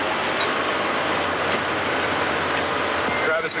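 A steady, even rushing noise with no rises or breaks. A man's voice comes in near the end.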